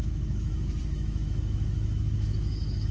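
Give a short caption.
A steady low engine-like drone with a faint constant whine over it, and a few short high chirps now and then.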